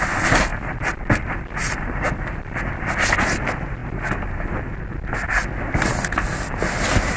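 A puppy scuffling and tugging at a rope toy on fabric bedding: soft rustling with scattered light clicks, and two sharper knocks early on.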